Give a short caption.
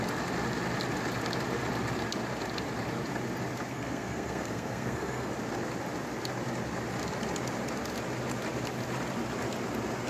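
Heavy rain pouring steadily: a dense even hiss with scattered sharp drop ticks.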